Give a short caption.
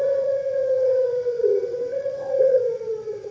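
Long-voiced puter pelung (Barbary dove) cooing.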